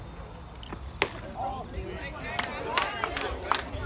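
One sharp pop of a baseball at home plate about a second in as a pitch arrives, followed by players' and spectators' voices calling out, with a few fainter knocks.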